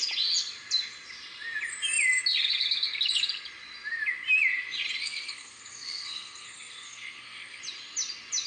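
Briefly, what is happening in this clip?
Recorded dawn chorus of morning birdsong: several songbirds singing and chirping over one another in bursts of high trills and phrases, with quieter gaps between, over a faint steady hiss.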